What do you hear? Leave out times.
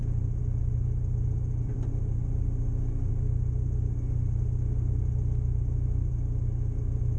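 Spec MX-5 race car's four-cylinder engine idling steadily, heard from inside the stripped cabin.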